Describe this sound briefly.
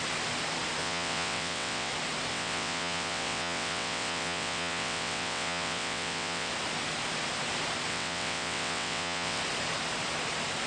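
Aircraft cabin noise in flight: a steady rushing of airflow and engines, with a faint low steady hum beneath it.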